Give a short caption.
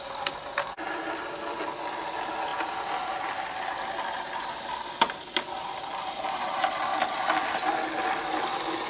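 Brand-new Bachmann 009 Mainline Hunslet model locomotive running light engine on DC while being run in: a steady whirr from its small electric motor and gears, with a few sharp clicks. The level swells and eases a little over time.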